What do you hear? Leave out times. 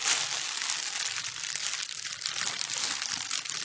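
Plastic bag being crumpled and crinkled without pause: a dense crackle of many small crinkles that grows louder and softer by turns.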